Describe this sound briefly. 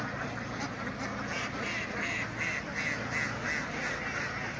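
A large flock of domestic Kuttanad ducks on the water, quacking in a dense, continuous chorus of overlapping calls.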